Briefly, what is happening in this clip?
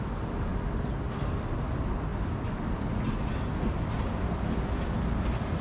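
Steady city street traffic: a low rumble of passing cars and buses.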